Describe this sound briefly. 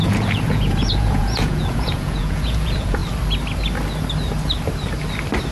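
A box full of newly hatched ducklings peeping.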